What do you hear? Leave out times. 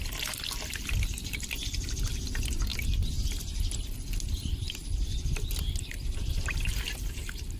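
A crowded mass of fish fry thrashing in shallow water: many small splashes, drips and crackling flicks at the surface, with a steady low rumble underneath.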